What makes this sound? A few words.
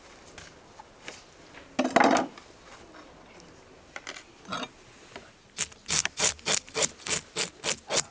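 fish scaler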